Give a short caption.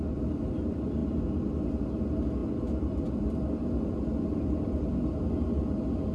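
Boeing 737 jet engines running at idle, heard inside the cabin while the airliner taxis to the gate: a steady low rumble with a faint hum above it.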